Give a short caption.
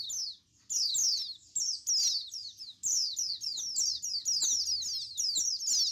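A large crowd of caged white-eyes (pleci) chirping together in a dense, continuous high-pitched twittering.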